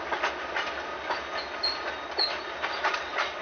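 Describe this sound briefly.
Wheels of a short freight train, an EMD GP30 locomotive and two empty covered hopper cars, clicking over rail joints with short high-pitched squeaks as it rolls away. The sound fades steadily as the train recedes.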